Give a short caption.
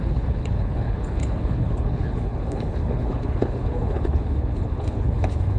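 Small plastic and metal clicks and taps of an H7 halogen headlight bulb being handled and fitted into its socket by hand.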